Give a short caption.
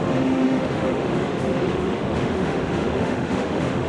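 Autorack freight cars rolling past at close range: a steady rumble of steel wheels on the rails, with a held ringing tone over it. A few brief sharp high noises cut through.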